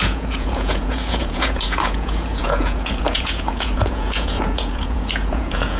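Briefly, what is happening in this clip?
Close-up eating sounds: biting and chewing fried chicken wings, with many small crunches and clicks scattered throughout. A steady low hum runs underneath.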